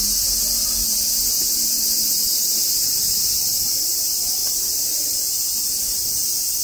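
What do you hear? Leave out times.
Insects chirring in a steady, unbroken high-pitched chorus that sounds almost like a hiss.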